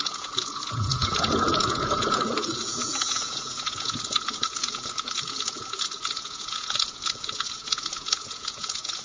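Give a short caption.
Underwater sound of scuba regulator exhaust bubbles.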